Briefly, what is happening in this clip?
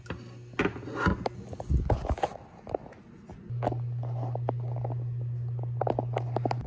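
A spoon knocking and scraping against a nonstick frying pan while stirring thick tomato sauce, a series of sharp clicks and taps.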